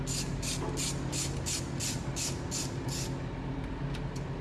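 Ratchet wrench clicking in a quick, even run of about eleven short rasping strokes, some three or four a second, as bolts on the cam caps of a Honda B-series cylinder head are worked; it stops about two-thirds through, with a few light clicks near the end. A steady low hum sits underneath.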